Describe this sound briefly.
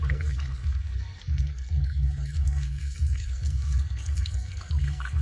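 Water poured from a metal bowl splashes over a baby monkey's head and trickles back into a basin of bathwater. A low, uneven rumble runs underneath.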